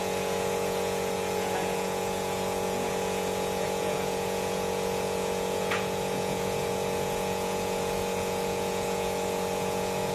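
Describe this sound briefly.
Small handheld rotary tool whirring steadily as it grinds a resin figure.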